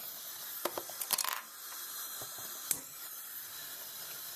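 Stainless steel saucepan knocking against the metal grate of a gas hob as it is moved into place: a few sharp clicks, a quick clatter about one and a half seconds in, and one more knock near three seconds, over a steady hiss.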